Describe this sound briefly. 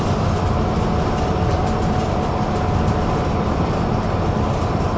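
Inside a moving city bus: steady engine and road rumble with a faint steady whine.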